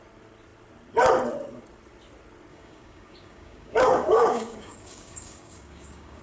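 Dog barking: one bark, then about three seconds later two quick barks in a row.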